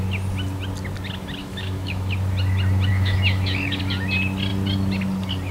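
Small birds chirping and twittering in a steady stream of quick, short notes, over a faint steady low hum.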